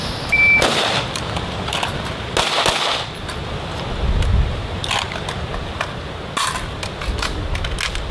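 Rifle shots fired singly and in a quick pair, spaced a second or more apart, with fainter shots in between. A short high beep comes just before the first shot.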